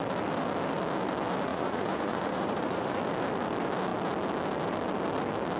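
Boeing 737's CFM56 turbofan engines at take-off thrust during the take-off roll, heard from inside the cabin as a loud, steady rush of noise.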